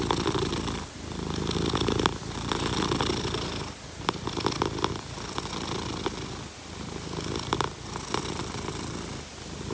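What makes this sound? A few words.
cat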